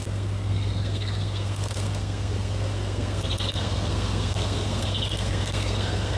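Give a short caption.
Woodland ambience: birds chirping in short scattered calls, with a few sharp snaps and clicks.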